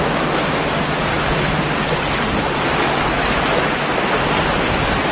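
Sea surf washing on a beach, heard as a steady, even rushing hiss.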